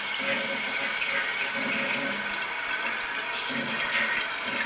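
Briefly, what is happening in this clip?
A few short clicks.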